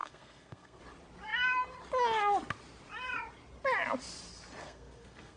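Goat kids bleating: four short, high calls in quick succession starting about one and a half seconds in, most of them falling in pitch.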